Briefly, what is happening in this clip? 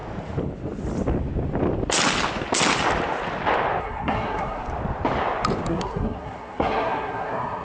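Shotgun shots from a Beretta A400 Xcel semi-automatic shotgun.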